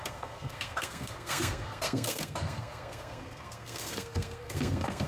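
Irregular knocks, clicks and clatter of hand demolition work, interior fittings being ripped out of a steel ship's hull.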